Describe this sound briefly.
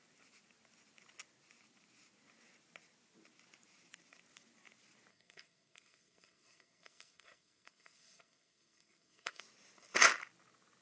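Pomeranian puppy crunching dry kibble and pawing at a paper plate: scattered sharp crunches and clicks.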